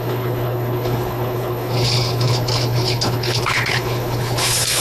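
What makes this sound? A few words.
spray can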